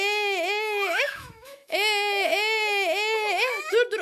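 A woman crooning a wordless 'eee eee' lullaby to lull the children to sleep, in a high, held voice that dips in pitch about three times a second. It comes in two long phrases with a short break a little over a second in.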